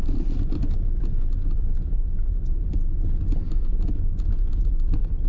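A Skoda car driving slowly over a rough, stony track, heard inside the cabin: a steady low rumble with many small clicks and knocks as the tyres roll over loose stones.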